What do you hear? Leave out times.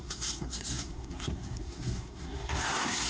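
Fingers pressing and rubbing a gritty silicon carbide and epoxy coating on a taped pistol grip: faint crackling and scraping of the grit.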